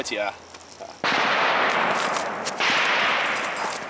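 Two shots from a Glock 17 9mm semi-automatic pistol, about a second and a half apart, each ringing out with a long fading echo.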